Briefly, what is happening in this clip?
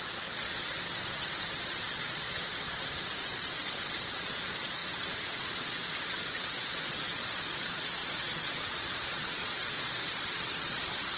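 Water gushing and splashing steadily through leaks in a wooden canal lock gate, jets falling into the pool of the lock chamber below.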